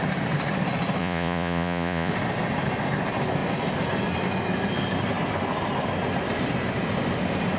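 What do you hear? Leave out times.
Freight train of open-top hopper cars rolling past: steady noise of steel wheels on rail, even and unbroken throughout.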